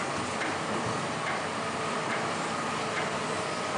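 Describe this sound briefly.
Diesel engines of Hitachi hydraulic excavators running steadily under work.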